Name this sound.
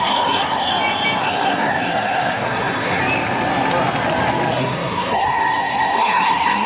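motorcycle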